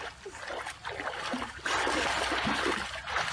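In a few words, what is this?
water splashing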